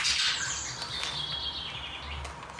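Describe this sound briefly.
Budgerigars chattering, scratchy warbling calls with squawks, in two spells.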